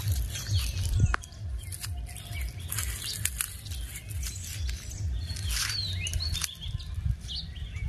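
Small birds giving short scattered chirps, over a low rumble on the microphone and brief crackles of dry leaves and twigs underfoot.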